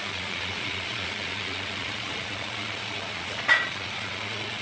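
Strips of beef rib meat sizzling in a ridged grill pan, a steady hiss. One sharp metallic clink sounds a little before the end.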